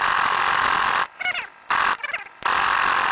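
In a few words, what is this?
impact wrench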